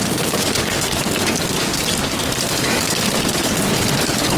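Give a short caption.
Fire crackling with many small irregular snaps over a steady hiss: flames on glowing red-hot stones carried in a wooden bucket.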